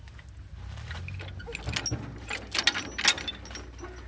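Metal clinks and rattles from a tractor's rear hitch linkage being worked by hand, with a run of sharp clanks about two to three seconds in. Under it is the steady low hum of the tractor's engine running.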